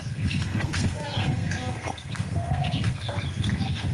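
Chickens clucking in a poultry shed: two short arched calls, one about a second in and one near three seconds, with scattered clicks and a steady low rumble underneath.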